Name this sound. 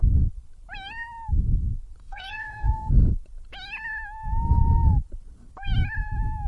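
cat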